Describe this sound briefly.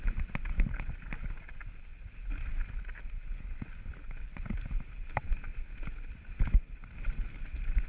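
Mountain bike rolling down a rocky, loose singletrack: a steady low rumble of wind and tyre noise on the camera microphone, broken by frequent sharp knocks and rattles as the bike bounces over stones.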